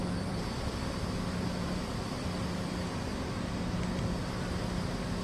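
Steady street background noise: a low, even rumble of traffic with a faint hum that comes and goes.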